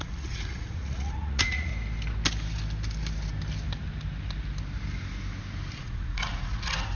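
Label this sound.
inline skates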